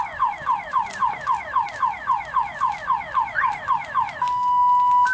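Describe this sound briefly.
Car alarm siren cycling through its tone patterns.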